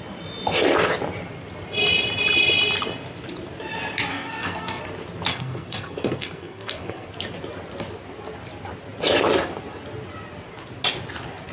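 Close-miked eating sounds: wet chewing and lip smacks from mouthfuls of moong dal khichuri eaten by hand, with many small sticky clicks, squishes of fingers mixing the soft rice and dal, and two louder noisy swishes, one about half a second in and one about two-thirds of the way through.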